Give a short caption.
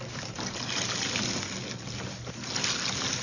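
Soapy water pouring and dribbling out of a suds-filled sponge squeezed in rubber-gloved hands and splashing back into a tub of foamy water.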